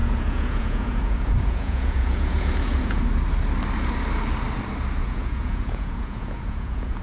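Wind buffeting the microphone over outdoor background noise: a steady low rumble, with a swell of hiss about three to five seconds in.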